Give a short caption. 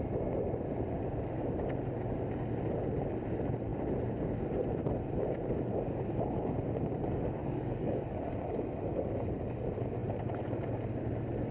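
Honda motorcycle engine running at a steady pace on a rough dirt road, with a constant low drone and wind rushing over the microphone.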